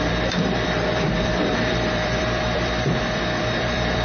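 Metal repair staples being broken off their strip and handled: a sharp click about half a second in, then a few light knocks, over a steady electrical hum.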